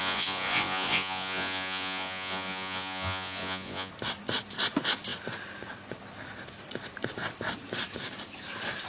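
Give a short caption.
Pencil sketching on paper: scratchy pencil strokes.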